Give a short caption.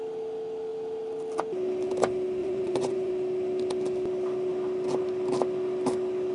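Kitchen knife chopping an onion on a plastic cutting board.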